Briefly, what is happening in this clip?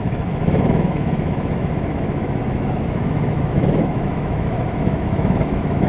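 Go-karts moving slowly in the pit lane, heard from the driver's seat.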